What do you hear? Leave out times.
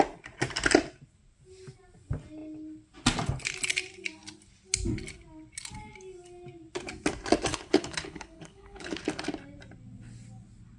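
Die-cast toy cars and a hard plastic carry case being handled: irregular clicks and clacks as the cars are picked up and set into the case's slots.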